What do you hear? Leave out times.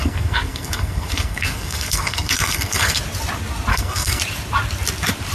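Close-up eating sounds: a person chewing.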